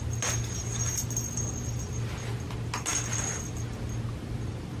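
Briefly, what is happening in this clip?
Light metallic jingling with several sharp clinks spread through, over a low steady hum.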